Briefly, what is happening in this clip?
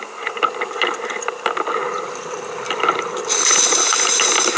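Scuba diver's regulator breathing underwater, heard through the camera housing.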